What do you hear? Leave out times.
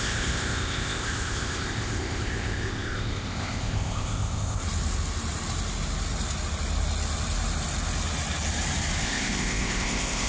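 Heavy road-works vehicles' diesel engines running with a steady low rumble, under an even hiss of rain on the wet road.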